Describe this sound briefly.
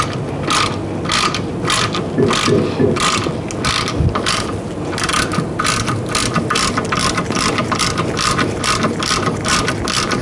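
Hand ratchet with a socket turning a brake caliper slide bolt, clicking in quick, repeated strokes.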